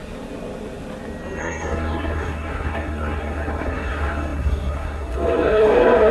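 Approaching freight train's locomotive horn, several notes sounding together: faint from about one and a half seconds in, then a loud long blast from about five seconds in, over a low rumble of the train.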